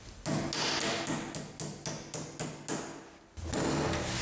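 A hammer tapping a lawn tractor's steel front spindle up into tight new bushings: about ten quick sharp strikes, roughly four a second, then a heavier knock near the end. The new bushings are a snug fit, unlike the thin, worn-out old ones that slid out easily.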